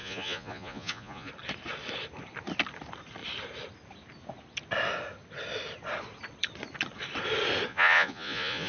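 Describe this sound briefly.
Close-up eating noises: a man chewing and smacking his lips on handfuls of rice and spicy chicken, with many short wet clicks and several breathy swells.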